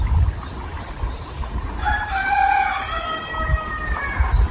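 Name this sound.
rooster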